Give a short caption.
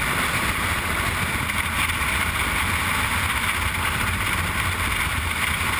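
Freefall wind rushing over a skydiver's helmet-camera microphone, a steady loud roar. It is preceded by the open door of the jump plane.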